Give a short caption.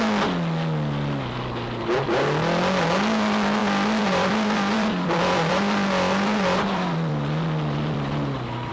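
Racing car's engine heard from inside the cockpit, running hard, its pitch falling and climbing back several times as the car slows and accelerates again, over a loud rush of road and wind noise.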